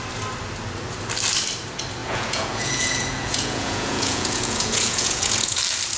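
Plastic packaging rustling and crinkling as it is handled, in irregular bursts, loudest about one and a half seconds in and again over the last couple of seconds.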